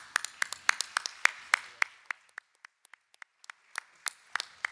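A few people clapping by hand, sharp separate claps rather than a full wash of applause. The clapping thins out about halfway through, then picks up again.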